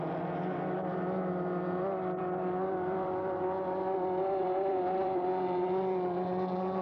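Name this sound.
hydroplane engine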